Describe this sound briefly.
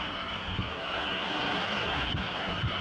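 Small waves washing against a rocky shore as a steady rush.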